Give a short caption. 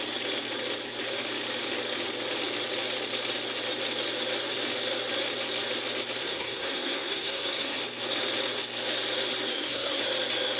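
Taig lathe running while a spring parting-off tool, fed in by hand, cuts into a mild steel bar: a steady grinding cutting noise that grows louder as the cut deepens.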